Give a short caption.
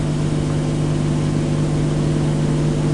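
Steady electrical hum with hiss from the soundtrack's background, with no distinct event.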